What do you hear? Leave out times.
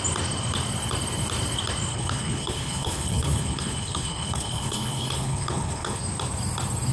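A golf ball bouncing again and again on the steel head of an 8-pound sledgehammer.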